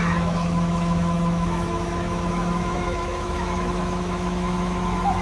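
Mobile crane's engine running steadily with a low hum while it holds a suspended load, the hum dipping briefly about two and a half seconds in and then resuming at a slightly higher pitch.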